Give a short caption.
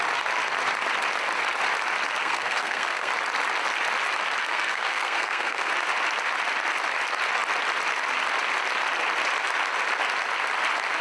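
Audience applauding steadily without a break.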